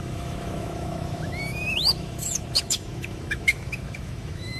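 Macaque squeals: a high squeal rising in pitch about two seconds in, then a quick run of short, sharp high squeaks, and a brief high, even-pitched call near the end, over a steady low hum.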